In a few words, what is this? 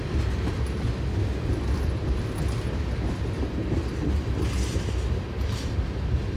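rumble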